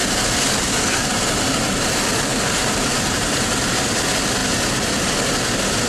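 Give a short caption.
Strong wind blowing across the microphone: a steady, loud rushing noise with no tone or rhythm.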